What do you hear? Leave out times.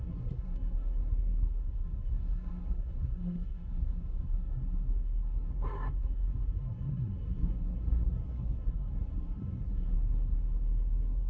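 Steady road and engine rumble of a car driving in city traffic.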